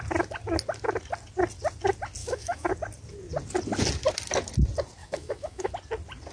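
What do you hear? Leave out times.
Spurfowl beaks pecking seed off a wooden tree stump: faint, rapid clusters of small taps and ticks.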